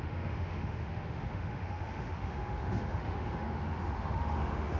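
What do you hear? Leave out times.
Steady roar of freeway traffic.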